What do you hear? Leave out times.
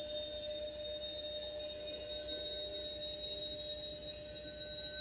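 Hotpoint Ariston Aqualtis washing machine on its wool programme with the drum at rest, its drain pump running as a steady hum under a constant high whine: the machine draining before the 600 rpm spin.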